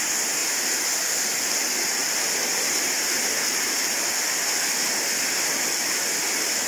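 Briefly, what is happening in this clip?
Waterfall.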